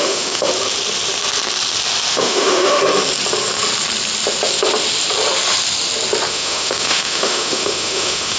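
Chicken mince patties sizzling steadily in a little oil on a non-stick tawa as they are turned to brown the other side, with a few short clicks and scrapes of a plastic spatula on the pan.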